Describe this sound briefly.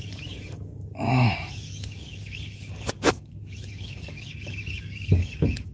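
Spinning reel cranked while a small hooked fish is reeled in.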